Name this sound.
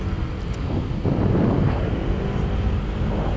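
scooter engine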